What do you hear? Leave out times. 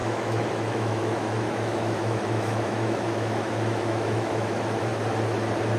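Electric motor of a carpet roller machine running steadily, a constant low hum with a noisy whir over it.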